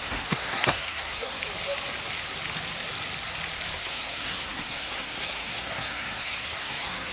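Steady outdoor hiss like light rain, with two sharp clicks about half a second and a second in.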